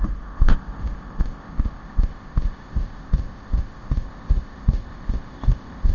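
Steady rhythm of low footfall thuds, about two and a half a second, carried through a body-worn camera during a walk that turns into a run. A single sharp click sounds about half a second in.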